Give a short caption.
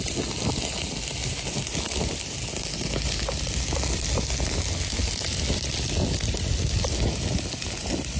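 Marinated beef ribs sizzling on a wire grill over a charcoal fire, with a steady hiss and frequent sharp crackling pops.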